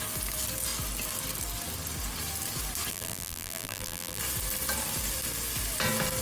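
Chopped onion sizzling steadily in hot oil in an enamelled cast-iron pot while a wooden spatula stirs it, with a few sharper scrapes of the spatula against the pot.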